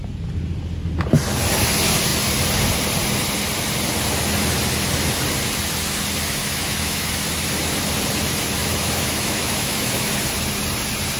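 High-pressure water spray from the Washworld Razor touchless car wash's overhead spray arm hitting the car as a loud, steady hiss. It starts with a click about a second in, with a low hum underneath.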